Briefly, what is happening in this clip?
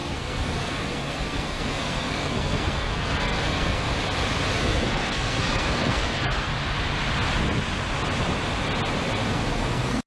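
Steady rushing of wind and rain over a flooded street, with cars driving through the floodwater and their tyres throwing up spray.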